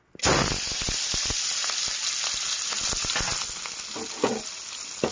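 Sliced onions and green chillies dropped into hot oil, starting to sizzle loudly about half a second in and frying steadily, with the knocks of a spoon stirring them around the metal pan.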